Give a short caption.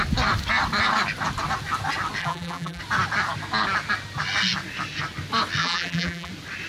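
Mixed flock of domestic ducks and Muscovy ducks calling: many short calls overlapping, one after another.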